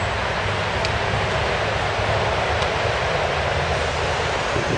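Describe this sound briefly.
Scattered sharp thuds, about ten over the span, of a football being struck and caught during goalkeeper drills on artificial turf, over a steady background hiss.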